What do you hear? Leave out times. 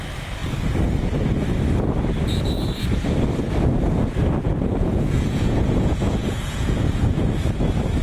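Boeing 777 jet engines running as the airliner moves on the runway.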